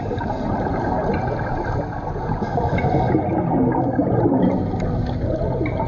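Underwater ambience picked up by a camera in its dive housing: a dense, muffled low rush of water with the gurgle of scuba regulator exhaust bubbles.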